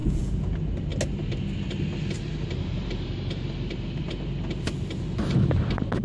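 Car interior in rain: a steady low engine rumble with scattered taps of raindrops on the body and windscreen. Cars pass by on the wet road, the loudest about five and a half seconds in, along with a windscreen wiper sweep. The sound cuts off just before the end.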